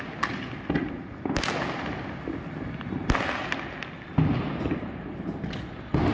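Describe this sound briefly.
Fireworks going off.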